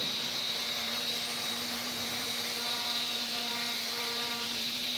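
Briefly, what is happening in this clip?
Paint sprayer running steadily while paint is sprayed onto a forklift's bodywork: a continuous hiss over a steady motor hum.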